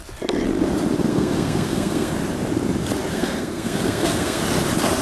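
Sled sliding down a snowy hill: a steady rushing scrape over the snow, mixed with wind buffeting the microphone, starting with a knock about half a second in.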